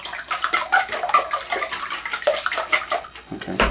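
Wire whisk beating raw eggs in an enamel bowl: rapid, irregular clicking of the tines against the bowl with the eggs sloshing. A single louder knock near the end.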